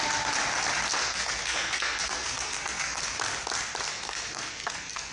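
Audience applauding: clapping breaks out suddenly and slowly tapers off.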